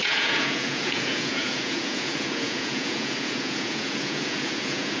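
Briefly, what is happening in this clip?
Steady hissing roar of a glassblowing hot shop's gas-fired burners.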